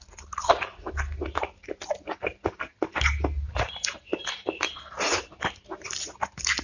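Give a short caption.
Close-miked eating: a steady run of crunching bites, clicks and wet chewing as chicken roast and rice are eaten by hand.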